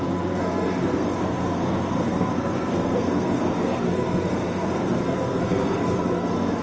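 Steady background hum and hiss of the room with a faint constant high tone, unchanging throughout; no distinct handling sounds stand out.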